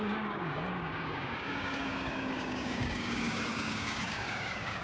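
Single-engine radio-controlled model jet flying overhead, its engine giving a steady rushing noise as it passes.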